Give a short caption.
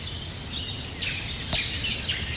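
Many wild birds chirping and calling over one another, with a low steady rumble underneath.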